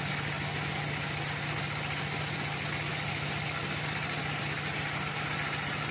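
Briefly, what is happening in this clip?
Sawmill machinery running: a large vertical band saw and its log carriage, making a steady loud mechanical hum.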